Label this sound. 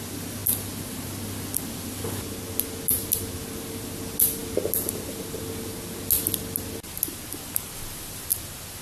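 magnetic balls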